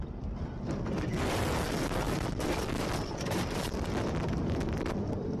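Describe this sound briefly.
A car ploughing off a snowy road into deep snow and brush.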